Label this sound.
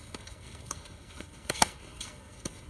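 tennis ball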